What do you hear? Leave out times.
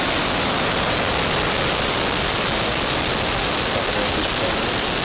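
Falcon 9 first stage's nine Merlin 1D rocket engines at liftoff.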